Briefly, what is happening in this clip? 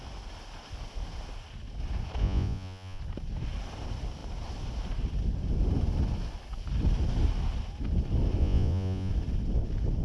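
Wind buffeting the microphone of a camera carried at speed down a groomed ski run.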